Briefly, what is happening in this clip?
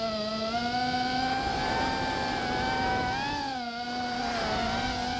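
A racing quadcopter's four EMAX RS2205 2300 kV brushless motors and Gemfan 5040 three-blade props whining as it flies.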